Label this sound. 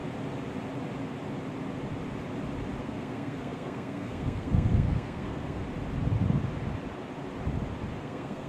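wind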